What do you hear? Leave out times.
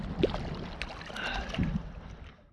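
Wind rumbling on the microphone over river water, with a few knocks from handling the fly rod.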